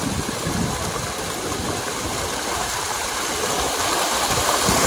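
River water flowing steadily, slowly getting louder in the last couple of seconds.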